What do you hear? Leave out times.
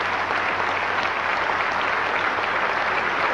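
Large banquet audience applauding steadily, a dense patter of many hands clapping.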